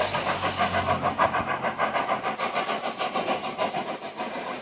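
Southern Railway U class 2-6-0 steam locomotive No. 31806 working hard as it pulls away with its train. Its exhaust beats come quick and even and slowly grow fainter as it draws away.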